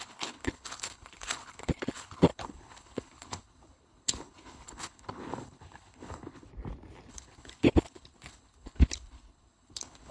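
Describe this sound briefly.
Rustling and crinkling of a waterproof roll-top dry bag being unrolled and rummaged through. Scattered light clicks run through it.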